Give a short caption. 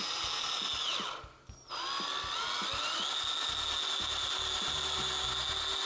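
Power drill driving a GRK R4 screw into pressure-treated lumber.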